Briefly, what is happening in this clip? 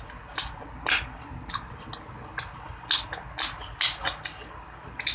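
Close-miked mouth sounds of eating an ice cream bar.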